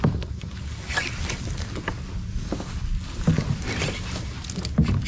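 Fishing kayak on the sea: a steady low rumble of water and wind with several sharp knocks against the hull or gear, the loudest shortly after the start and about four and a half seconds in.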